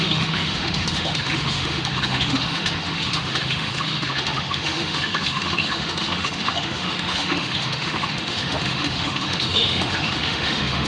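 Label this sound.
pond water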